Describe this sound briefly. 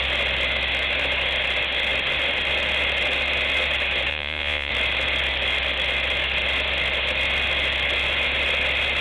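Small RC aircraft's motor and propeller, heard close up through the onboard camera.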